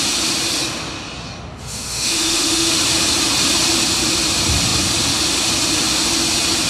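Steady hissing from the Terran 1 rocket on its launch pad as it vents propellant vapour in the last seconds of the countdown, with a faint steady hum underneath. The hiss dips sharply about a second in, then comes back at the same level.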